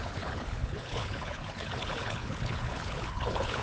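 Water splashing and sloshing as a person wades through shallow seawater, with a wet cast net dragging and dripping at the surface.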